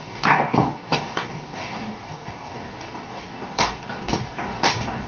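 A few separate sharp clicks and knocks at uneven intervals over a faint background hum of surroundings.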